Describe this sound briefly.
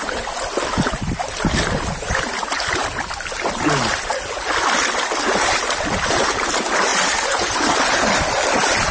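Sloshing and splashing of legs wading through muddy floodwater, with a dog wading and paddling just ahead; the splashes come unevenly, with no steady rhythm.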